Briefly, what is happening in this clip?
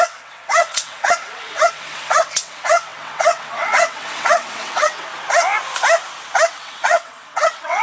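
A dog barking steadily at the helper hidden in the blind: the hold-and-bark of protection training.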